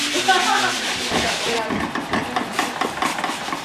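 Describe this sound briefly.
Paintbrush scrubbing paint into a rough, textured painted surface: a steady, scratchy rubbing.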